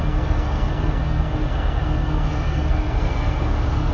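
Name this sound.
truck engine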